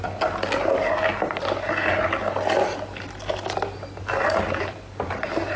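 Long metal spoon stirring sugar into almond milk in a stainless steel pan, scraping and clinking against the pan in several short bouts, with milk splashing as it is lifted and poured back.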